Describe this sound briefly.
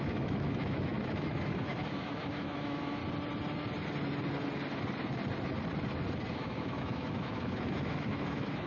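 KZ shifter kart's 125 cc two-stroke engine at racing speed, its pitch repeatedly climbing under throttle and dropping in steps through gear changes and braking.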